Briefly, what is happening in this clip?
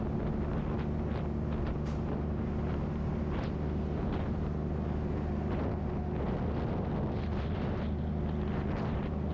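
Tractor-trailer's diesel engine running steadily at cruising speed, with wind rushing over a microphone mounted outside the cab.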